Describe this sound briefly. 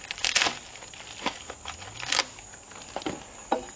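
Drawknife being pulled along a log to strip its bark.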